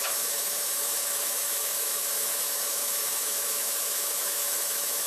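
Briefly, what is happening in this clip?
Bench polishing machine running.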